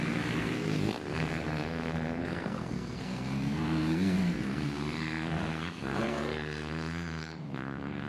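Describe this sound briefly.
Motocross dirt bike engines revving hard, their pitch rising and falling over and over as the bikes race the track and take the jumps, with several engines overlapping.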